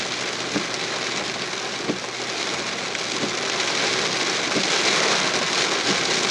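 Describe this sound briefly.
Heavy rain falling steadily and splashing on the ground.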